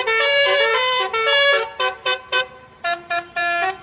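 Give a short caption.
A lorry's multi-note telolet air horn playing a tune.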